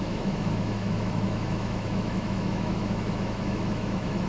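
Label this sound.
car engine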